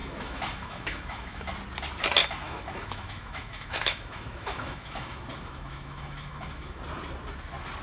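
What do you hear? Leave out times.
Footsteps and scattered small knocks and clicks of someone walking through a railroad car.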